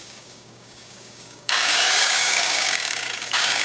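A corded electric carving knife switches on a little under halfway through, its motor buzzing loudly as the blades saw through cooked meat. It stops for a moment and starts again near the end.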